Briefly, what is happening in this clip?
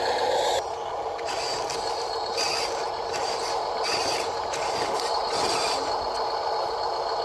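Radio-controlled model excavator at work: its small electric motors make a steady whine while the bucket scrapes and clatters through soil and gravel.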